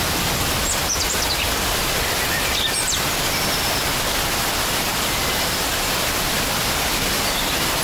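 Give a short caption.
Small rocky forest stream rushing and splashing steadily over stones.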